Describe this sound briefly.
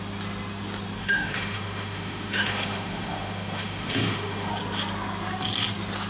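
Metal fork clinking and scraping against a glass salad bowl while picking up vegetable pieces: a few short sharp clinks.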